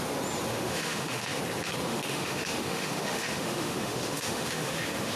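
A cat eating dry kibble from a plastic bowl: irregular small crunches, about two or three a second, over a steady background hiss.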